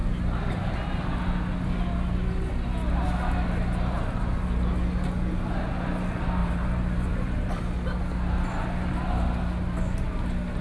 Zhongxiao E. Rd., Taipei City - Students and people flee
Riot police in violent protests expelled students, All people with a strong jet of water rushed, Riot police used tear gas to attack people and students, Students and people flee